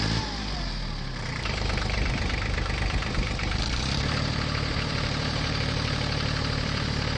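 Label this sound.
tractor engine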